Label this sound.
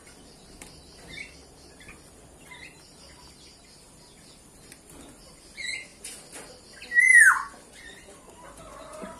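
bird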